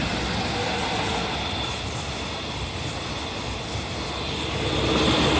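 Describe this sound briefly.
Freight train hauled by an EF210 electric locomotive passing through at speed.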